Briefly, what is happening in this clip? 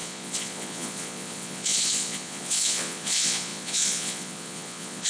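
Manual chain hoist worked by hand to lower a cylinder head onto an engine block.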